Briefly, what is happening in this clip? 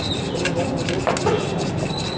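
Metal parts of an aluminium engine oil pump housing being handled and taken apart: steady scraping and rubbing, with a few sharp clicks.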